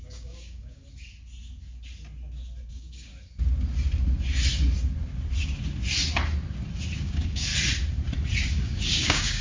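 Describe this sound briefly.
Many bare feet shuffling, scuffing and slapping on foam judo mats, with gi cloth rustling, as a group drills stepping footwork.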